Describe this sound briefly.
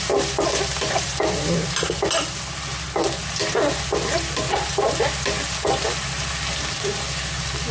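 Minced garlic and sliced onion sizzling in hot cooking oil in a wok while a wooden spatula stirs them, scraping and tapping against the pan in quick, irregular strokes: the garlic being sautéed with the onion.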